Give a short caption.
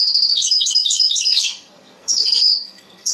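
European goldfinch singing.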